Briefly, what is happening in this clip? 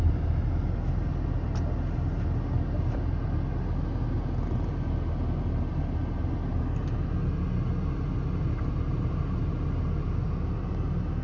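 The 2016 Maserati Ghibli S's 3.0-litre twin-turbo V6 idling steadily in Park, heard from inside the cabin.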